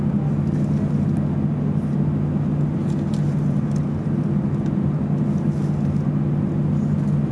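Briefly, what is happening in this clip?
Airbus A319's jet engines running at low taxi power, heard inside the passenger cabin as a steady, loud hum with a low drone.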